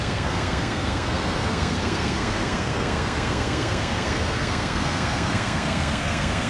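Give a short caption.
Waterfall at close range: a loud, steady rush of falling water.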